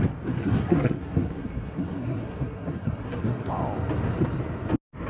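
New York City subway 7 train running along an elevated track, heard from inside the lead car: a steady rumble with irregular clatter of the wheels over the rails. The sound cuts out completely for a split second near the end.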